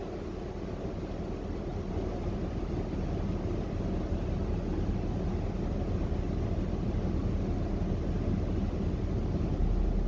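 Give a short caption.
Cabin noise inside a 2014 Gillig Trolley Replica 35-foot hybrid bus under way.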